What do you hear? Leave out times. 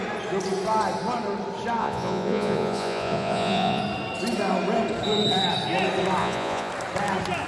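Basketball game on a hardwood court in a large gym: the ball bouncing, with indistinct voices of players and spectators throughout.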